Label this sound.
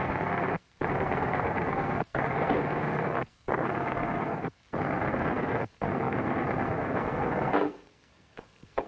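jackhammer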